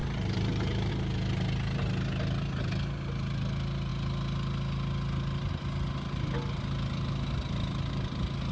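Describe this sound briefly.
AGROTK YF2-380 mini stand-on skid steer's engine running steadily, its pitch stepping up and down several times as the loader arms and bucket are worked.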